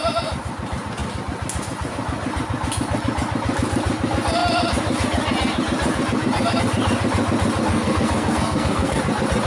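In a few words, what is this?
chainsaw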